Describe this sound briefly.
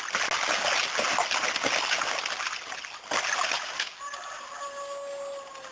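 A rooster and a duck fighting.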